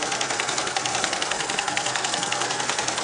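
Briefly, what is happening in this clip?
Richpeace roll-to-roll multi-head embroidery machine stitching at speed: a fast, even clatter of needle strokes over a steady tone.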